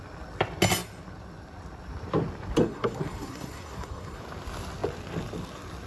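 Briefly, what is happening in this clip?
Chicken breast strips and vegetables stirred in a pot with a plastic spoon.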